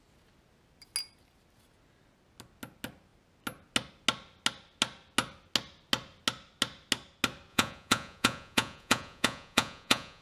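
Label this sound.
hammer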